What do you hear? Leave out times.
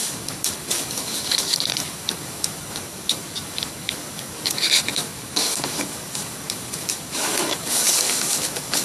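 Origami paper being folded and creased by hand.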